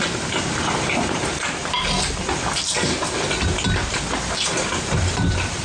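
Close-miked chewing and wet mouth noises of a person eating, with a spoon clinking and stirring in a small glass bowl of broth and a few dull thumps in the second half.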